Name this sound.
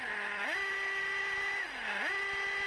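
nitro engine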